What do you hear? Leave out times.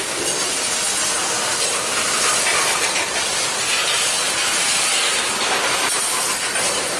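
Covered hopper cars of a freight train rolling past close by: steady clatter and rumble of steel wheels on the rails, with thin squealing tones coming and going.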